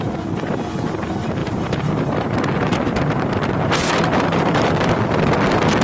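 Wind buffeting the microphone over the steady running of twin outboard motors and the rush of the boat's wake at speed. A brief louder hiss comes about four seconds in.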